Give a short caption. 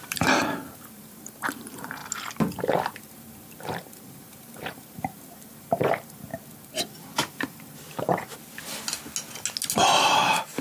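Close-miked gulps and swallows of a drink from a glass, a series of short irregular wet clicks.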